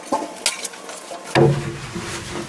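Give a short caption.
A hand rubbing briskly over a solid birch board. It starts with a quick run of small scratchy ticks.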